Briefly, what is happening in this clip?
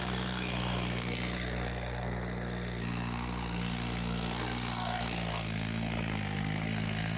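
Tractor diesel engine running hard at high revs with a steady, loud note while its rear wheels spin in loose soil.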